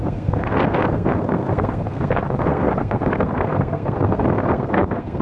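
Wind buffeting the microphone on the deck of a moving passenger boat, in irregular gusts, over the low running of the boat underneath.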